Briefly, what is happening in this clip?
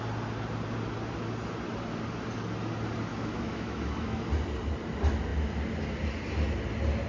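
Yokohama Municipal Subway Blue Line train pulling out, its Mitsubishi hybrid SiC VVVF inverter giving a whine that rises in pitch as it accelerates.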